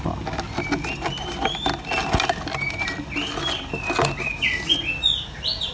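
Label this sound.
plastic tub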